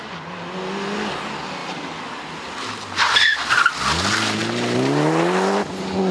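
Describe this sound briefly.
Mitsubishi Lancer Evolution IX rally car's turbocharged four-cylinder engine revving hard and falling away over and over through gear changes and corners.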